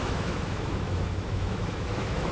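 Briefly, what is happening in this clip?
Ocean waves breaking against shore rocks.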